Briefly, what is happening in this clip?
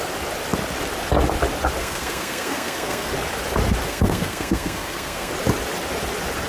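Steady rush of running water.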